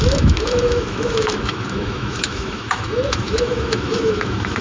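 A dove cooing repeatedly, each phrase a short rising note followed by level notes, with scattered clicks from hand tools on the engine and a quick run of ticks near the end.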